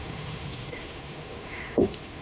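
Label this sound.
frying oil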